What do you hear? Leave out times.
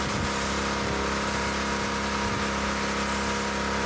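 A motor running steadily with an even hum, under the continuous hiss of water spraying from a lance onto roof tiles.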